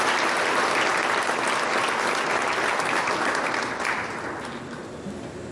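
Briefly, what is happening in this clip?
Audience applauding.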